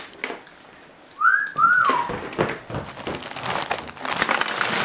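A plastic zip-top bag crinkling as frozen strawberries are tipped out of it and rattle onto a parchment-lined freeze-dryer tray. About one and a half seconds in come two short whistle-like notes, each rising then falling.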